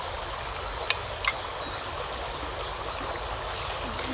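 Steady rushing background noise, like running water, with two sharp clicks about a second in and another near the end.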